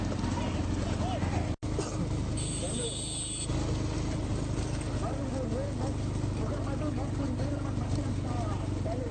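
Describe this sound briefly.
Men's voices shouting over the steady running of motorcycle engines alongside a bullock cart race.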